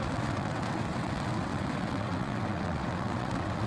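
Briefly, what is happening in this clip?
Twin General Electric F404 turbofans of an F/A-18C Hornet fighter running.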